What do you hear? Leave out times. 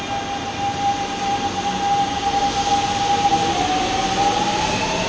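Fukuoka City Subway electric train pulling out of the station: its traction motors hold a steady whine.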